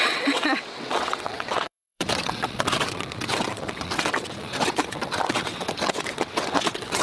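Steel crampons crunching into glacier ice with each footstep, a dense, irregular run of crisp crunches and crackles. The sound cuts out completely for a moment about two seconds in, and the crunching runs on after the break.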